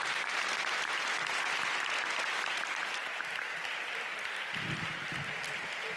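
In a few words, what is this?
applause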